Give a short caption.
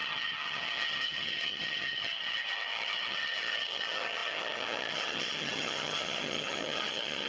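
Airbus A320's twin jet engines at takeoff thrust during the takeoff roll.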